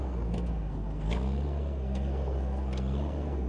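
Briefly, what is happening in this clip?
A 4x4 off-road vehicle's engine revving again and again as it works through an off-road course.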